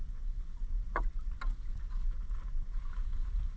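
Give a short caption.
A fine gill net being hauled by hand over the side of an outrigger canoe, water splashing and dripping off the mesh, with scattered small knocks against the hull. A steady low rumble runs underneath.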